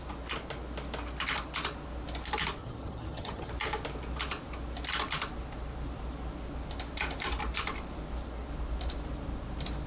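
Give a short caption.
Computer keyboard keys clicking in irregular clusters as shortcuts are entered, over the steady low hum of a room fan.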